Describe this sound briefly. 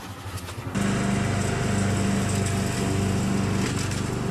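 A walk-behind rotary lawn mower runs under load as it is pushed through overgrown grass and brush.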